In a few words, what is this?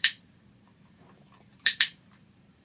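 clicker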